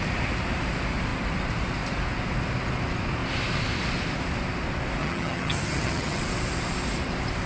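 Steady rumble and hiss of cement-plant machinery, with an inclined belt conveyor running and a faint steady hum; a single sharp click about five and a half seconds in.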